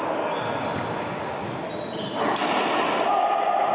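Balls bouncing on an indoor court in a reverberant sports hall, with players' voices mixed in, a sudden louder thump-and-rush about two and a half seconds in.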